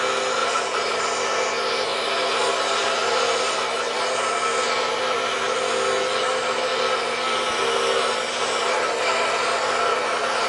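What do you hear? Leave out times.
Scroll saw running, its blade cutting through a fabric-covered wooden panel with a steady rasping buzz.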